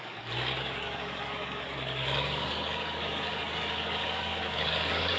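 Farm tractor's diesel engine running hard under heavy load, pulling a loaded trailer through deep mud. It surges at the start and again about half a second in, then holds at high revs.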